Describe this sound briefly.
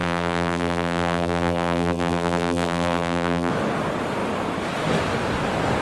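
Small waves breaking and washing up a sandy beach.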